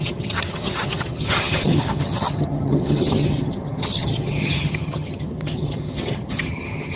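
Loose sheets of notebook paper being shuffled and handled, with irregular soft rustles and light taps and one sharper thump about one and a half seconds in.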